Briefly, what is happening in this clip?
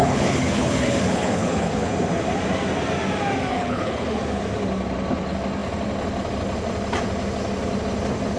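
A 2009 NABI 40-SFW transit bus's Caterpillar C13 ACERT diesel and ZF Ecomat 6HP594C automatic transmission, heard from on board.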